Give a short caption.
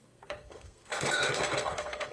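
Two rope-pull starting attempts on a 1953 Craftsman power reel mower's engine, primed with gas down the carburettor.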